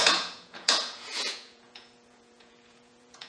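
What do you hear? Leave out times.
Metal tools and parts being handled at a milling machine.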